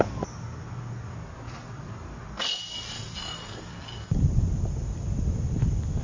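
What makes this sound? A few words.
disc golf basket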